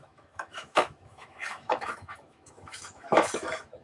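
Stacked masonite printing plates being handled and shifted by hand: a series of sharp knocks and clacks of hard board on board, a few a second, with a denser clatter about three and a half seconds in.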